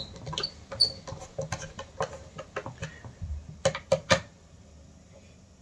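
Hand screwdriver driving the neck screws of a bolt-on electric guitar neck into the wood through the metal neck plate: a few short high squeaks at first, then scattered clicks, with three sharper clicks about three and a half seconds in. The screws are being tightened progressively in a cross pattern.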